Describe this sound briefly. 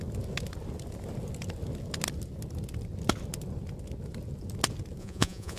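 Wood fire in a fireplace crackling: a low, steady rumble of burning logs under scattered sharp snaps.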